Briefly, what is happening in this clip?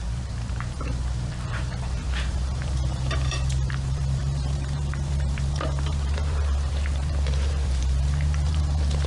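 Tempura-battered catfish fillets deep-frying in hot oil: a steady sizzle with scattered crackles and a few sharper pops.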